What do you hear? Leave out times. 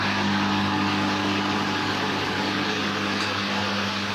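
Hoover Dynamic front-loading washing machine's drum motor whining up into spin.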